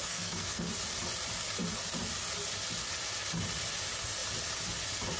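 Sliced onions and mushrooms sizzling in butter in a skillet while being stirred with a silicone spatula, a steady hiss with four short soft knocks of the spatula against the pan.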